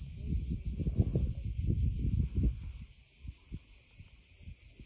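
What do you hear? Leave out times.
Cicadas buzzing in a steady, high shrill drone.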